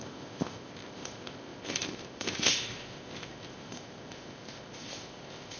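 Footsteps crunching through dry leaves and twigs on a forest floor: an irregular run of crackles and snaps, loudest about two seconds in, then fainter as the walker moves away.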